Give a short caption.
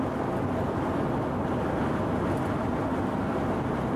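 Steady engine and road noise inside a moving car.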